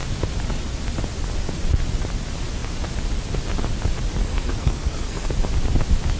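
Steady background hiss and low rumble with scattered faint clicks and knocks, one louder thump about one and a half seconds in.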